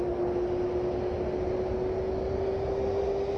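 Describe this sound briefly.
Airbus A310 (RCAF CC-150 Polaris) twin turbofan jet engines running as the airliner taxis close by.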